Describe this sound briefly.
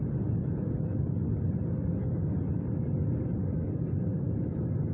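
Steady cabin noise inside an Airbus A320 airliner in flight: a low, even rush from the engines and airflow, with a faint steady hum.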